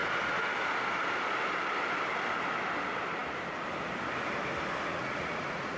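Loud, steady rushing noise of a passing vehicle, easing slightly toward the end.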